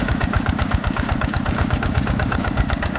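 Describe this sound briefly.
Yanmar diesel engine of a Quick G1000 hand tractor running steadily under load as the tractor plows a flooded rice paddy, with a fast, even engine beat.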